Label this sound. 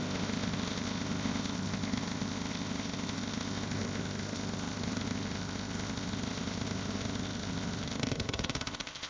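snowblower engine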